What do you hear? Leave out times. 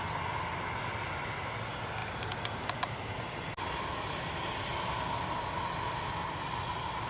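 Jet airliner engines running at taxi idle, a steady whine over a low rumble: first a McDonnell Douglas MD-80's rear-mounted Pratt & Whitney JT8D turbofans.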